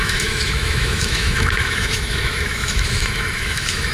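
Double-bladed kayak paddle strokes splashing and dripping in calm river water, with wind rumbling on the helmet camera's microphone. A single sharp tick about one and a half seconds in.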